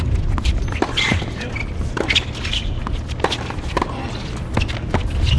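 Tennis ball hit back and forth with rackets in a doubles rally on a hard court: sharp pops and ball bounces about once a second, with the players' footwork between them.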